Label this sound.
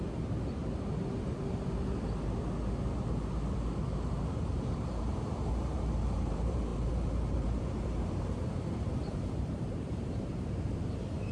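traffic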